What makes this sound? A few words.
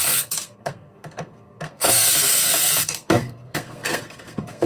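power drill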